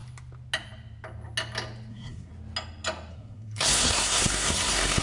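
A few light metallic clinks of a wrench being fitted to a nut, then about four seconds in a cordless impact wrench hammers loudly for about a second and a half, breaking loose the lower shock mounting bolt.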